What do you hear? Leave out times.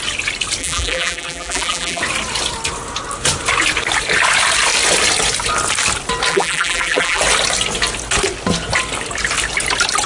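Raw pork intestines being kneaded with salt and wrung out by hand over a basin of water: wet squishing, with water trickling and dripping back into the basin in uneven bursts and a few sharp taps.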